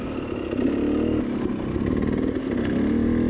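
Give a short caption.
2019 KTM 300 XCW TPI fuel-injected two-stroke dirt bike engine being ridden on trail, its revs rising and falling constantly as the throttle is worked.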